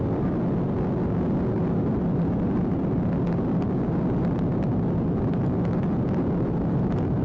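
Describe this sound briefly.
Police car accelerating hard at highway speed, heard from inside the cabin: a steady mix of engine, tyre and wind noise.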